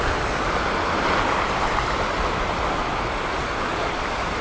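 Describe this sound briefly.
Steady wash of Gulf of Mexico surf mixed with wind, a continuous even rush with no pitched sounds.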